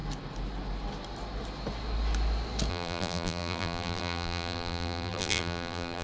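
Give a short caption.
Light clicks and taps of a precision screwdriver and fingers working on an old BlackBerry phone's plastic casing.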